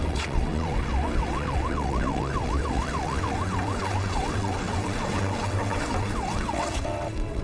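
Police car siren wailing in a fast up-and-down yelp, about three sweeps a second, cutting off about seven seconds in.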